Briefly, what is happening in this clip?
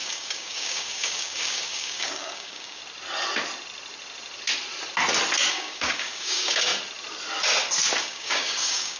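Artificial pine garland being handled and draped, its plastic branches rustling and crackling in irregular bursts, with scattered clicks and knocks.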